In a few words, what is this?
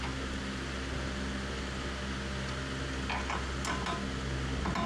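hand tools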